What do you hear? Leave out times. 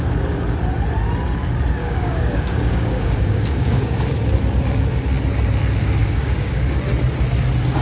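Diesel engines of a Komatsu HB205-1 hybrid excavator and a dump truck running steadily while the excavator digs and loads, with several rising-and-falling whines and two sharp knocks.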